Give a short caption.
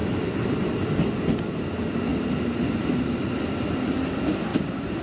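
Electric commuter train running past close by, a dense rumble of wheels and traction motors.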